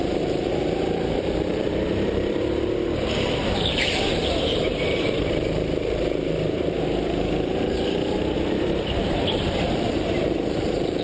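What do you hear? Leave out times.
Go-kart's small engine running hard around a track, its pitch climbing and dropping again and again as the throttle opens on the straights and eases for the corners.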